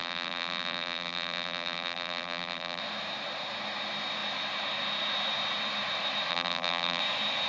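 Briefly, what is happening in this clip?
Boeing 787 Dreamliner's twin turbofan engines running, a steady high whine over a broad jet rush that grows gradually louder.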